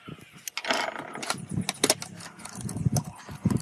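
Metal tools being handled on a clutch assembly: a steel socket and wrench clinking and knocking as they are set in place, with a string of sharp irregular clicks and a brief scrape starting about a second in.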